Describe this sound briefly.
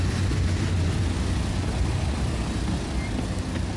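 Street traffic.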